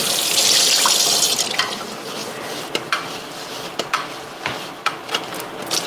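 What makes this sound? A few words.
water tap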